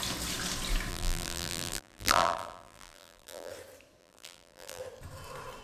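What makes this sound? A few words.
water tap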